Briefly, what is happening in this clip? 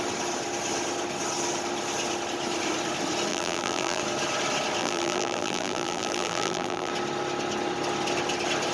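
Tractor-driven circular sawmill running, with the tractor engine and the spinning saw blade making a steady hum at fixed pitches.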